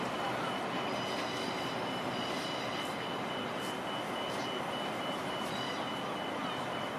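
Steady outdoor city and railway ambience with no nearby train passing. A faint high-pitched tone pulses rapidly over it and stops shortly before the end.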